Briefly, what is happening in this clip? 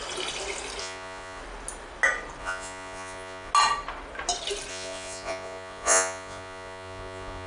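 Sherbet being scooped from a glass bowl with a small glass cup and poured into a glass jar: several short pours of liquid trickling and splashing, with about six sharp clinks of glass against glass.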